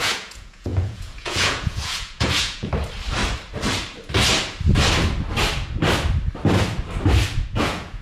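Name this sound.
broom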